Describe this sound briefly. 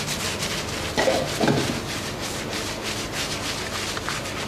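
Hands scrubbing a shampoo-lathered scalp: steady wet rubbing of foam and hair.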